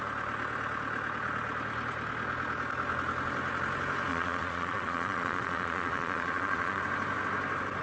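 Open safari vehicle's engine running steadily as it drives along a dirt track.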